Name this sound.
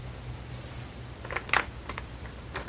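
crayon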